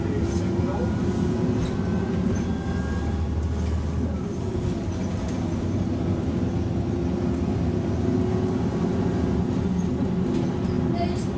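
Volvo B6LE bus's six-cylinder diesel engine running under way, heard from inside the passenger cabin as a steady low drone with road noise. The deepest part of the drone drops away about four seconds in.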